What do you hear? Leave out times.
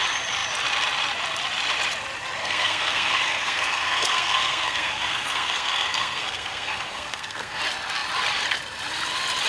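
Tamiya CC-01 radio-controlled truck's electric motor and GD-600 2.5:1 reduction gearbox whirring and whining as it drives over dry leaves.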